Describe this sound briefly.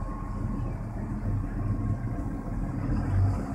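A scallop boat's engine running steadily under way, heard from inside the cabin, over the rushing of water and broken ice along the hull.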